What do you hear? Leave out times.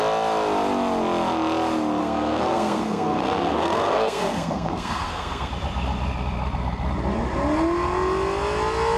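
Twin-turbo LS V8 drag car revving in repeated rising and falling sweeps while it sits at the line.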